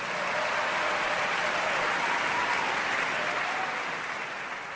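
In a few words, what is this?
applause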